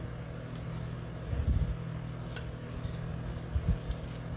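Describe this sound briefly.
Small craft scissors snipping around a shape in patterned paper, faint.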